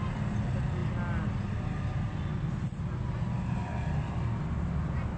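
Steady street traffic, mostly motorcycle engines running past, with a low continuous rumble.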